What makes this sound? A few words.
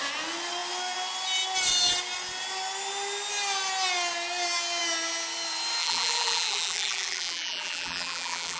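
router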